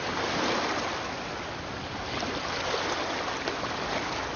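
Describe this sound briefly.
Sea waves washing in.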